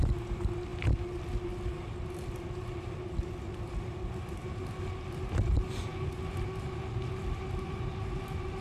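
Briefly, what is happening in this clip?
Bicycle rolling through a tunnel.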